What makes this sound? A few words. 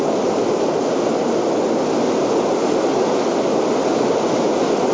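river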